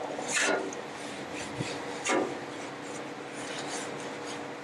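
Metal tongs holding a wad of oiled paper towel scraping and rubbing as the towel is dipped in a small bowl of flaxseed oil and wiped onto a griddle top. There are two sharper scrapes about a second and a half apart, with softer rubbing between them.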